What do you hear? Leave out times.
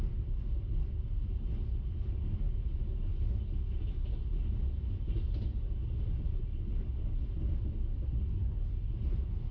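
Steady low rumble of a passenger railway carriage running along the track, heard from inside the carriage at the window.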